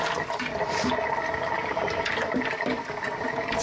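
Tap water running from a kitchen faucet into a stainless steel sink while a glass bowl is rinsed, with a few short clinks and knocks of the bowl against the sink.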